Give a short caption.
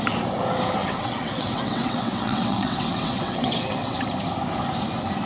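Japanese white-eyes giving many short, thin, high chirps among the cherry branches, over a steady background hum.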